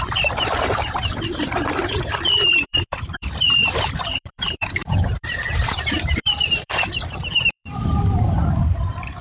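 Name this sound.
bird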